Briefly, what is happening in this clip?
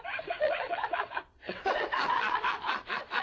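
A man laughing in quick rhythmic bursts.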